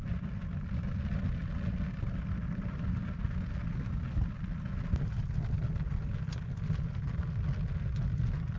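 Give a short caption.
Lighter-fluid-soaked charcoal briquettes burning hard in an outdoor oven's firebox: a steady low rumble of flames with a few faint crackles.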